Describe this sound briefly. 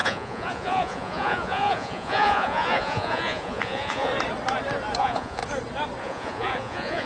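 Players and spectators calling and shouting across an outdoor soccer field during play, indistinct and at a distance, over a steady low hum.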